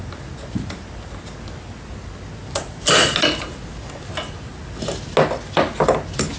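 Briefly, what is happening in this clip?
Hand tools and metal fittings clinking and clanking in a car's engine bay as tubes around the intake manifold are undone: scattered sharp metallic knocks.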